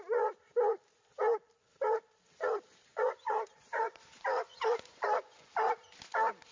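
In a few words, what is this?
dog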